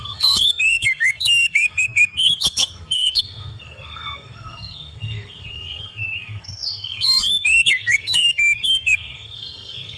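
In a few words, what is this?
magpie-robin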